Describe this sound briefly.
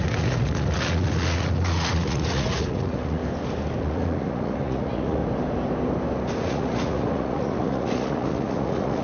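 Outdoor city ambience picked up by a camcorder's built-in microphone: a steady rumble of traffic and wind noise on the mic.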